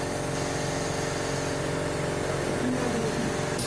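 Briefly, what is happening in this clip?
Steady mechanical hum of a running industrial pneumatic machine.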